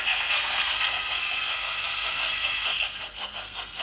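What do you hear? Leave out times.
Märklin H0 model freight trains rolling past, their wheels clicking over the track in a rapid, even rhythm.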